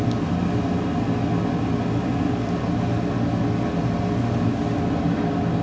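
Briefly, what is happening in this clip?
Steady mechanical hum made of several steady tones.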